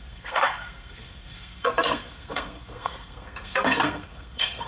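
Metal bracket of an auger flip hitch mounting frame clanking against the frame as it is slid down and seated by hand: about five short, irregular metallic knocks and clinks.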